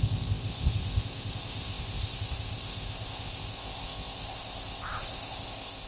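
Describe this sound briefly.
Crow cawing.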